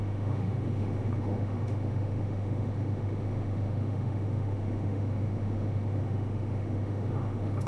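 Ultrasound scanner humming steadily, a constant low drone with no rhythm in it.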